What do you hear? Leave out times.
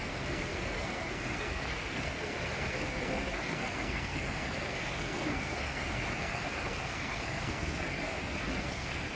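Shallow mountain river water rushing steadily over rocks and small rapids.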